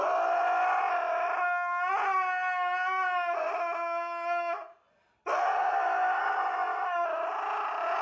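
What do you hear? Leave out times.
A husky howling.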